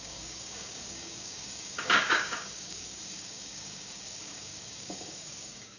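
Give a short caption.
Chopped vegetables sizzling steadily in a frying pan.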